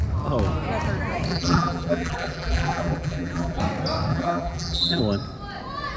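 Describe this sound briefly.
A basketball dribbled on a hardwood gym floor, bouncing repeatedly in a reverberant gymnasium, with spectators' voices chattering over it.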